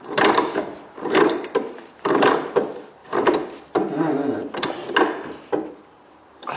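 Pipe wrench unscrewing a corroded brass ball valve body held in a vise: a scraping metal grind about once a second as each short stroke turns the threads and the wrench is swung back for a fresh bite. The threads are corroded and tight all the way out.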